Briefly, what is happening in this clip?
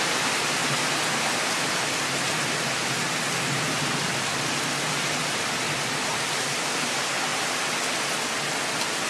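Steady downpour of thunderstorm rain.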